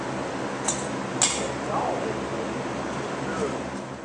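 Steady background noise with faint, indistinct voices and two sharp clicks, about a second in and half a second apart.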